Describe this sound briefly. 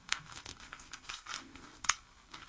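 Scattered sharp plastic clicks and clacks of a Rubik's cube being turned and handled as it is taken apart.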